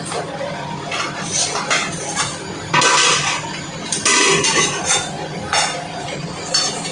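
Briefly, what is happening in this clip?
Metal spatula scraping and clinking against an aluminium kadai as mutton and potato curry is stirred.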